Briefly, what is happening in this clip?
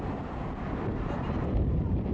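Wind buffeting the microphone over a low, steady rumble.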